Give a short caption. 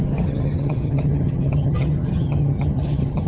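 Steady low road and engine rumble heard inside a car's cabin while driving slowly behind a truck.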